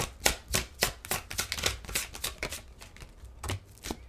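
Tarot deck being shuffled by hand, cards passed from one hand to the other in a quick run of soft slaps and clicks that thins out over the last second or so.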